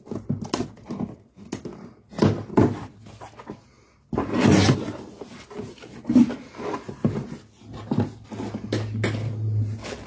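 Unboxing handling sounds: a cardboard carton's flaps and plastic-bagged parts being moved, rustled and knocked in irregular taps and scrapes. The sound cuts out for a moment about three and a half seconds in.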